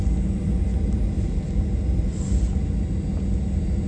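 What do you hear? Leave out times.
Airliner cabin noise while taxiing: a steady low rumble of the engines at taxi power and the wheels rolling on the taxiway.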